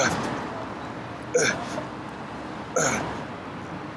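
A man grunting with effort on each rep of a standing dumbbell shoulder press: three short grunts about a second and a half apart, each falling in pitch.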